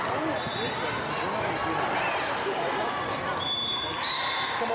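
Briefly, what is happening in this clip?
Indoor volleyball game din: many overlapping voices of players and spectators, with volleyballs being struck and bouncing on the court. Short high-pitched chirps come a dozen or so times.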